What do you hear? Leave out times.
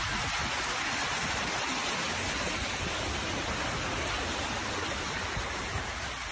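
Steady rushing noise of rain and wind in a storm.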